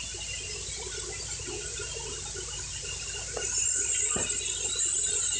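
Steady high-pitched hissing squeal that grows louder about three and a half seconds in, with a single sharp click about a second later.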